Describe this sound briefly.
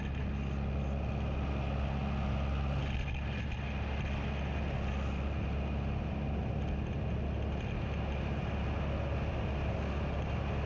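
Tractor engine with a roadside mower running, a loud steady drone that hardly changes.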